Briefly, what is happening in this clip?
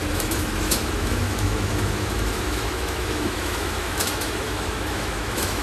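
Engine and drivetrain of a biogas-powered Scania N280UD double-decker bus, heard from the upper deck.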